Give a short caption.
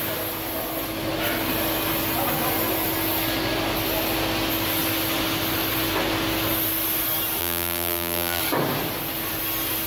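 Steady machine noise, a fan-like rush with a constant hum.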